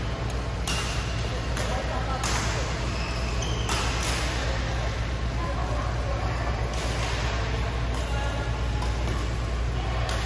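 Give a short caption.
Badminton rackets hitting a shuttlecock during a doubles rally, sharp hits at irregular intervals over a steady low hum.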